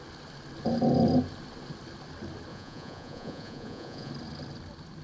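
Steady rush of water and wind aboard a sailboat under way, broken by two short, loud, buzzy sounds about a second apart near the start.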